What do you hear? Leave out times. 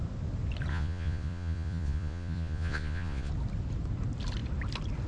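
Steady low rumble of wind on the microphone, with a few short splashes and clicks as a hooked catfish thrashes at the surface beside the kayak.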